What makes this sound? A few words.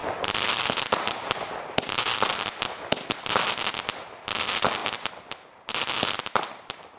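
firework cake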